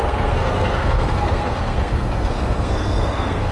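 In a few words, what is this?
RC car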